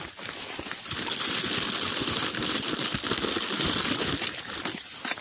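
A dog chewing a chew stick, with irregular crunching and crackling bites that grow busier about a second in.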